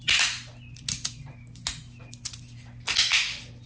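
Magnetic fidget slider with strong magnets, its bead-blasted plates snapping shut with sharp clacks, about five in all, the loudest near the start and end followed by a short scraping tail.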